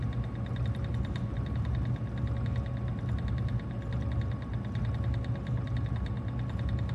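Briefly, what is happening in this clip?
Ashford Elizabeth II treadle spinning wheel running steadily while plying yarn, the wheel and flyer turning with a low steady whir and a rapid, even fine ticking.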